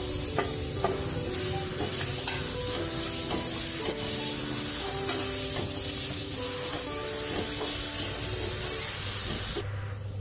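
Ground green chilli paste sizzling loudly in hot oil in a kadai as a wooden spatula scrapes it in and stirs it, with scattered clicks of the spatula on the pan. The sizzle cuts off suddenly near the end.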